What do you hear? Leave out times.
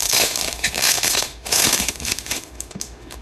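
Foil wrappers of Topps Chrome baseball card packs being torn open and crinkled, in three bouts of rustling.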